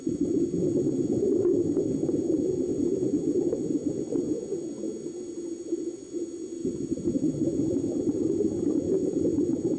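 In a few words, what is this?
scuba bubbles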